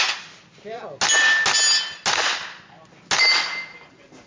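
Pistol-caliber carbine fired six times at an uneven pace, each shot followed by the ringing of steel targets being hit.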